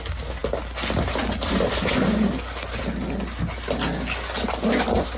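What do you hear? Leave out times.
Seven-week-old miniature schnauzer puppies play-fighting, making short, scattered growls and whines.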